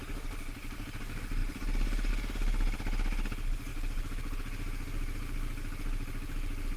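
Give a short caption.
Sport quad engines running steadily at a slow trail pace, heard from onboard one of the quads.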